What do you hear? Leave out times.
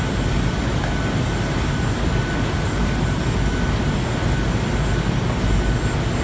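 A flat-surface labeling machine and its conveyor running, giving a steady mechanical hum with a faint steady high whine.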